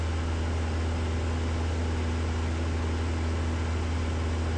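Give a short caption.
Light propeller plane's piston engine and propeller running steadily in flight, heard inside the cockpit as a deep, even hum with a steady hiss of airflow over it.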